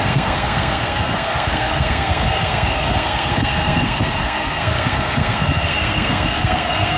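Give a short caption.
Agaro volumizer hot-air brush dryer running steadily as it is drawn through hair: a rushing blow of air with a steady motor whine.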